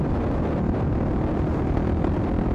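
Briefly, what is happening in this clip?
2014 Honda Tornado's single-cylinder four-stroke engine running through an aftermarket exhaust while riding in town, with wind on the microphone.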